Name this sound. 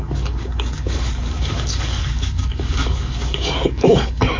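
cough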